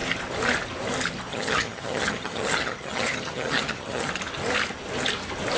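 Brastemp Ative! BWP11 top-loading washing machine agitating a load of clothes in soapy water on turbo agitation: rhythmic sloshing and swishing that surges about twice a second with the agitator's strokes.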